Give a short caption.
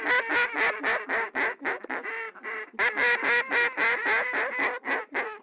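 Duck call blown hard close by.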